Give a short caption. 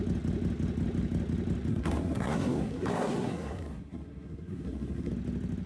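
2017 Ducati Supersport S's 937 cc L-twin idling through Competition Werkes slip-on exhausts.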